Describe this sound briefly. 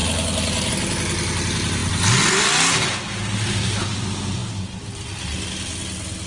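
A Pontiac GTO's V8 runs with a low, steady drone as it pulls out.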